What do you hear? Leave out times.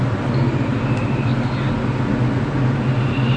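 A machine's steady low hum, with scattered short clicks and knocks from handling steel hotel pans of braised beef on a steel counter.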